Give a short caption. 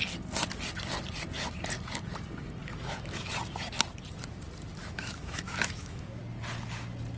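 Knife scraping the scales off a whole rohu fish and cutting into its body: a quick run of short, scratchy strokes.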